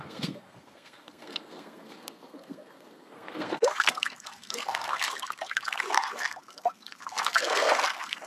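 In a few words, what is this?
water splashing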